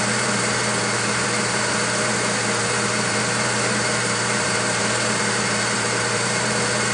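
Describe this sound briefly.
Home-movie film projector running steadily: a constant mechanical whirr of motor and film transport, unchanging throughout.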